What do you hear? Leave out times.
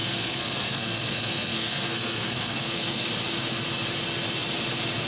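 Steady machine-shop noise from a running CNC machining center.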